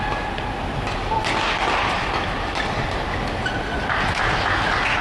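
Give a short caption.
Badminton doubles rally.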